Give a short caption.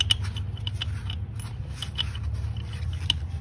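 Scattered metal clicks and clinks from the steel handle clamp of an exothermic-welding mold as it is worked and opened after the weld.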